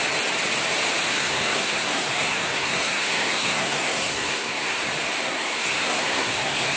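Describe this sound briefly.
Heavy rain pouring down in a rainstorm: a steady, dense hiss with no breaks.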